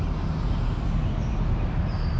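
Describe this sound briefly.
Outdoor morning ambience: a steady low rumble with a few short bird chirps scattered through it.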